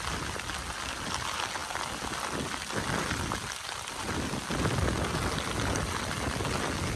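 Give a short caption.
Heavy rain pouring steadily, a dense hiss of drops, with a low rumble underneath that swells and dips.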